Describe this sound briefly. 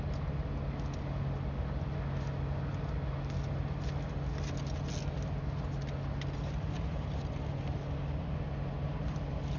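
Steady hum of an idling engine.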